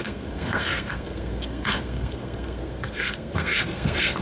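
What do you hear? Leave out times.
Knife slicing raw chicken fillet on a wooden cutting board: faint, irregular cutting strokes.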